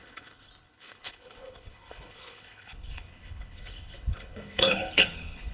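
Metal kitchenware clinking as it is handled: two sharp, ringing clinks about five seconds in, with quieter handling clicks before them.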